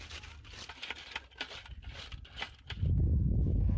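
Crisp fried potato fries rustling and clicking against each other as they are shaken in a metal colander. About three seconds in, this gives way to a loud low rumble.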